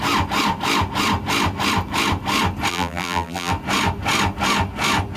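Thomas 173HL skid steer's diesel engine cranking slowly on the starter, an even rhythmic chug of about three and a half compression strokes a second, without catching, then the starter stops. It is a hard cold start: the glow-plugged diesel turns over sluggishly in the extreme cold against the machine's heavy hydraulic load and won't fire.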